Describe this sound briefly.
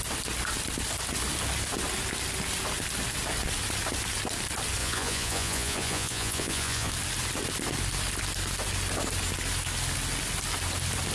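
Steady rain.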